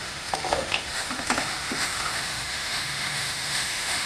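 Sliced brinjals and onions sizzling as they fry in oil in a stainless steel pan, stirred with a wooden spatula. There are a few light knocks in the first two seconds.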